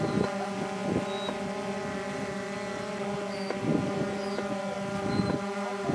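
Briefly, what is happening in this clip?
Quadcopter drone's propellers humming steadily in flight, a stack of even tones picked up by the drone's own camera.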